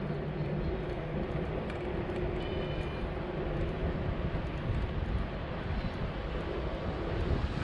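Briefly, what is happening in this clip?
Steady low rumble of vehicle noise.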